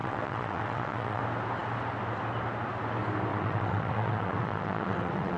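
Boeing 767 jet airliner on approach with landing gear down, its two turbofan engines giving a steady rumble with a low hum beneath, and a few higher hum tones joining in during the second half.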